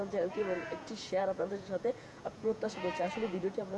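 Speech only: a boy talking in Bengali.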